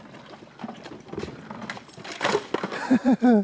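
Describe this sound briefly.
Wading through knee-deep creek mud in waders: irregular squelching and splashing steps.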